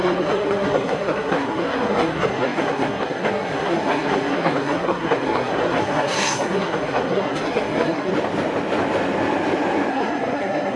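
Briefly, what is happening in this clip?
Steam train dressed as Thomas the Tank Engine crossing a steel girder bridge.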